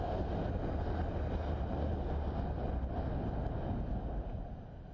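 Wind rushing over the microphone of a camera on the canyon swing's rope as the rider sweeps through the swing's arc, a loud steady rumble that fades near the end as the swing slows.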